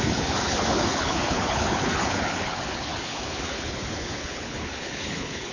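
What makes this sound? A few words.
ocean surf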